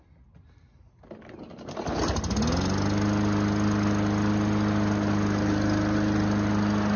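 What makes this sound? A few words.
lawn mower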